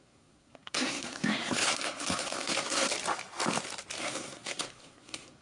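Tissue packing paper in a cardboard box crinkling and rustling as hands rummage through it, starting about a second in and going on in uneven bursts with a few sharper crackles.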